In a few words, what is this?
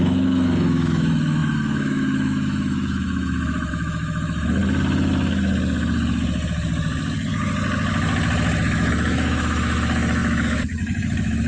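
engine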